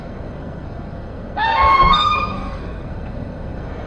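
A single loud bird call, starting about one and a half seconds in and lasting about a second, over a faint steady background.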